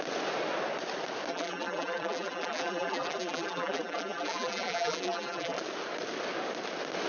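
Fireworks display: a quick, irregular string of sharp bangs and pops from small aerial shells bursting, about two to three a second, over a steady background hiss.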